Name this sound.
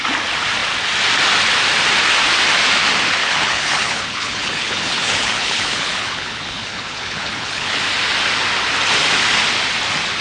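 ocean waves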